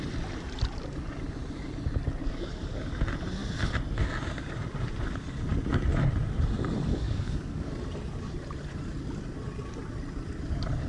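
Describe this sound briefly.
Wind buffeting the microphone over open sea water, a gusting low rumble with a few short, louder rushes of noise.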